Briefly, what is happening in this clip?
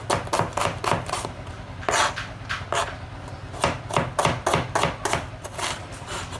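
A knife slicing shallots on a plastic cutting board.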